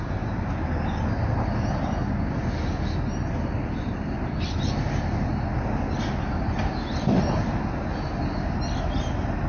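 Recycling garbage truck running steadily some way off, with one sharp bang about seven seconds in.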